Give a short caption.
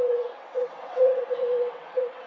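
Feral rock pigeons cooing.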